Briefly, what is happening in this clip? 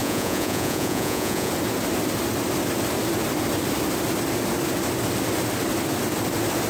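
River in flood rushing and churning beneath a footbridge: a loud, steady rush of floodwater that does not let up.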